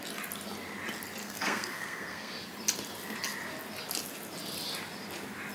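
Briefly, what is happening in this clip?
Close-up eating sounds: wet chewing with short smacks and clicks, and fingers mixing rice and curry on a steel plate.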